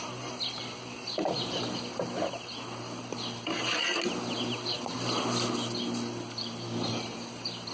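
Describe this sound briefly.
Iron wire and a steel rod mandrel being handled in a wooden coil-winding jig.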